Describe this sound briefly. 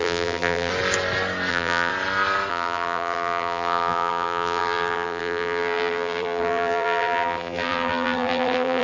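The engine and propeller of a 33%-scale Krill Sukhoi Su-29 RC aerobatic plane drone overhead.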